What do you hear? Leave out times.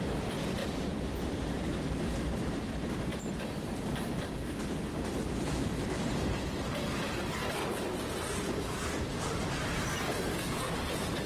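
Freight cars rolling past close by: a steady, loud rumble of steel wheels on the rails, with clicking as the wheels cross rail joints.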